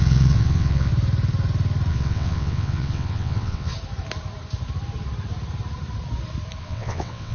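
A motor vehicle's engine drones and fades away over the first few seconds as it drives off, leaving quieter background with a few faint clicks.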